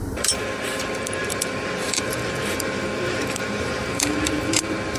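Laser-cut acrylic parts clicking and tapping against each other as they are handled and fitted together by their tabs, a few sharp clicks a second or two apart over a faint steady hum.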